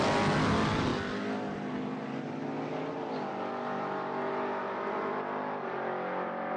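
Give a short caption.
Drag-racing Chevrolet C10 pickup launching off the line at full throttle.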